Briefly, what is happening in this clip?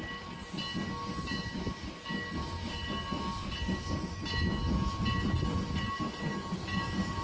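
Steam locomotive running with steam hiss and rumble.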